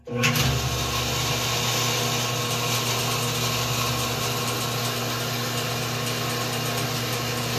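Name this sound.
well pump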